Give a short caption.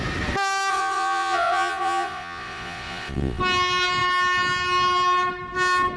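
Train horns sounding in a rapid string of short blasts, a dozen or so, some shifting between two pitches, with the running noise and wheel clatter of passing trains in between.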